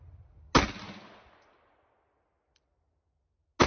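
Two pistol shots fired about three seconds apart, each a sharp crack that trails off over about a second.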